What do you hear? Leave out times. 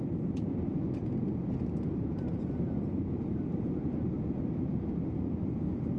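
Steady cabin roar of an Airbus A319-111 in flight: its CFM56-5B turbofan engines and the rush of air past the fuselage, heard from a window seat beside the wing.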